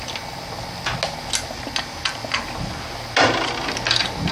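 Small, irregular metal clicks and taps of a hand tool working the screws in a two-blade Max-Prop feathering propeller's hub as they are tightened, with one sharper, briefly ringing click about three seconds in.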